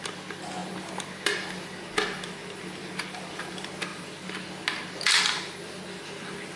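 Scattered light clicks and taps of a rubber bellows and plastic scroll-saw housing being handled by hand, with a brief louder rustle about five seconds in. A faint steady hum runs underneath.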